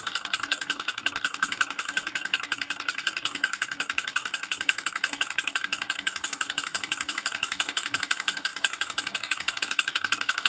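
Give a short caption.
Small two-cylinder model Stirling engine running at speed: a rapid, even mechanical rattle from its pistons and crank, too fast to count.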